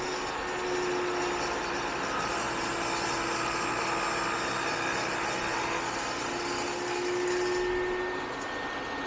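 Benchtop table saw running and cutting through a sheet of engineering plastic: a steady motor whine with the cutting noise over it, which stops about a second before the end as the blade spins free.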